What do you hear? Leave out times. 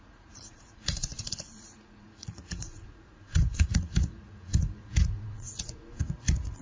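Computer keyboard and mouse clicks.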